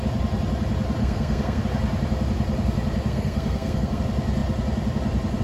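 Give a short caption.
Several Norfolk Southern diesel-electric locomotives running at low throttle with a steady deep rumble as they move slowly past.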